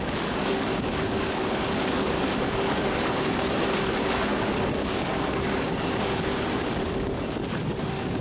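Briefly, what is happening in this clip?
Amphibious tour bus under way on the water: its engine runs steadily with a constant hum, over the rush of water churning along the hull and wind buffeting the microphone.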